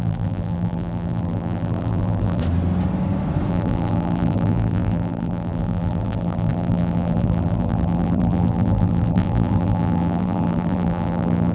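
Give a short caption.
Car engine and road noise heard from inside the cabin while driving.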